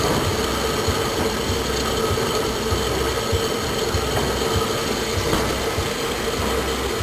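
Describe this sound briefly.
Maytag MHWZ600TB01 front-load washer running with its drum turning.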